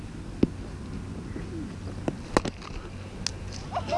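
A loud, sharp crack of a cricket bat striking the ball about two and a half seconds in, with a fainter click about half a second in and another near the end.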